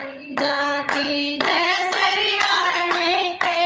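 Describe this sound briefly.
A group of women singing a devotional bhajan together, clapping their hands in a steady rhythm.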